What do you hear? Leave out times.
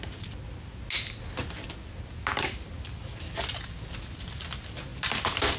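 Zip ties being fastened around a wire wreath frame: scattered sharp plastic clicks.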